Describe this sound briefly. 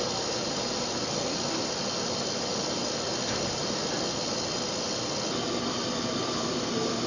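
Electric mixer running steadily, its flat beater churning thick chocolate fudge mixture in a metal bowl.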